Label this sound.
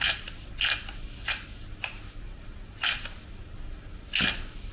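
remote control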